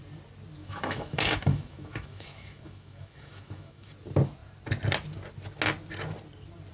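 Coloured pencils being picked up and set down on a wooden desk: a handful of light clicks and clatters, a small cluster about one and a half seconds in and a few single knocks later on.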